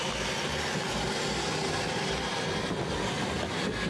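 Battery-powered Power Wheels ride-on fire truck driving: its electric drive motors and gearbox whirring as the hard plastic wheels roll over concrete, a steady grinding rumble, with a few light knocks about three seconds in.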